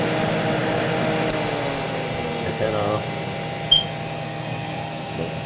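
Steady hum of the cooling fans of an Altair 8800b computer and its disc drive running, with a single sharp click about three and a half seconds in.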